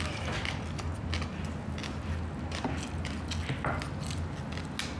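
Close-miked eating sounds: chewing with small wet mouth clicks and the crackle of crispy roast-pig (lechon) skin being broken by hand, with a couple of sharper crackles about four and five seconds in. A steady low hum lies underneath.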